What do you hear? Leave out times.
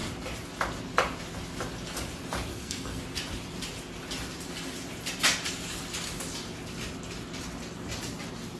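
Ground beef and onions sizzling softly in a cast-iron skillet as a wooden spatula stirs and scrapes them, with occasional sharp knocks of the spatula against the pan. A steady low hum runs underneath.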